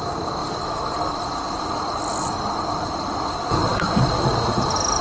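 Crickets and other night insects calling faintly: a steady high drone with a short high chirp repeating about every second and a half. A single sharp click about four seconds in.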